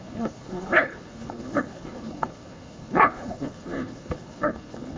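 Beagle puppies play-fighting: a string of about six short, high yips, the loudest a little past three seconds in, over low wavering grumbles.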